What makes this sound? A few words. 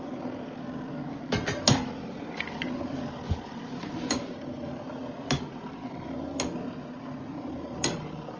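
spinning top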